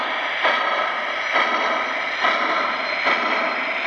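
Sound system of a Lionel VISION GS-4 O gauge model steam locomotive playing steam-engine sounds through its speaker: a steady steam hiss with a chuff a little more often than once a second, as the model moves slowly.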